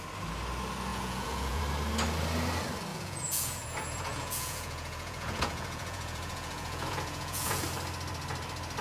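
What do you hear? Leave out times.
Iveco side-loading garbage truck's diesel engine running and revving up at times as its automated arm lifts and empties wheelie bins. Short sharp air-brake hisses and knocks come several times along the way.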